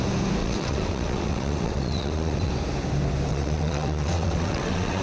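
Wind buffeting the microphone: a steady, uneven low rumble under an outdoor hiss, with a light click near the end.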